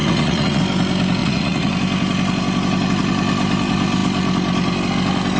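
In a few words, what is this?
ATV engine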